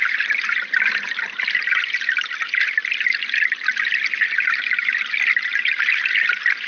Sanquhar, UK - Waterway Ferrics Recording 004
Recorded with pair of Aquarian Audio H2a hydrophones and a Sound Devices Mixpre-3.
Scotland, United Kingdom